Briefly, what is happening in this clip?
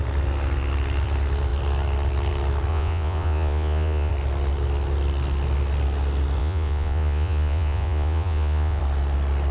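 easyJet Airbus A320-family airliner's jet engines at take-off power as it climbs away: a loud steady noise carrying several held engine tones, over a heavy low rumble.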